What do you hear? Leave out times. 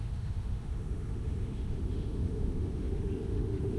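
Outdoor ambience: a steady low rumble like wind on the microphone, with faint short bird chirps.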